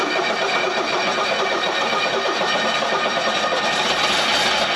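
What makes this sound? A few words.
starter motor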